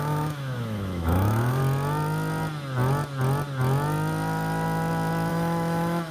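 Small two-stroke brush cutter engine revved up and down under the throttle. It is held high, drops back about half a second in, climbs again, gets several quick blips about three seconds in, then is held high before falling back near the end.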